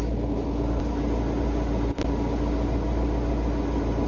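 Loud, steady low rumble of a car running, heard inside the cabin through a phone's microphone, with a brief dropout about two seconds in.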